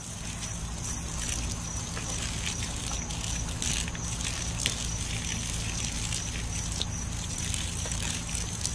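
Water running from a garden hose and splashing onto grass, a steady trickling and spattering over a low steady hum.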